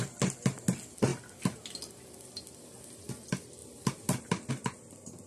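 Knife chopping on a wooden chopping board: quick, irregular knocks in two runs, the first right at the start and the second about three seconds in. Under them, a steady faint hiss of oil heating in the wok.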